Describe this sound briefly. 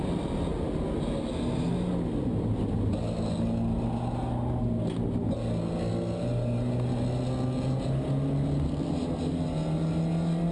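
A Porsche 944 Spec race car's 2.5-litre four-cylinder engine heard from inside the cabin, at a steady high pitch at full throttle, mixed with wind and road noise.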